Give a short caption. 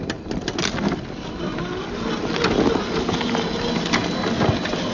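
RC4WD Trail Finder 2 scale crawler driving over rock and loose gravel: tyres and chassis knock and click irregularly on the stone.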